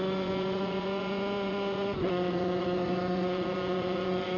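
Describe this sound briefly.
1995 Yamaha TZ250 two-stroke race engine heard from onboard at high revs.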